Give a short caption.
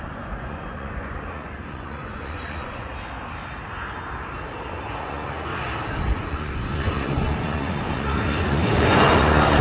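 FedEx twin-engine jet freighter on approach with its landing gear down, passing low overhead.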